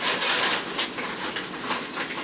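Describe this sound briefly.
A utensil scraping and clinking against a pot as macaroni and cheese is stirred, irregular.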